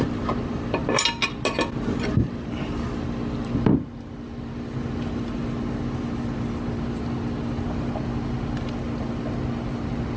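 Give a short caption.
Metal clinks and taps of fittings and a braided steel air line being worked onto an aluminium air tank.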